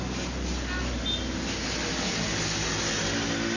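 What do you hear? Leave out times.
A motor vehicle's engine running steadily, with voices in the background.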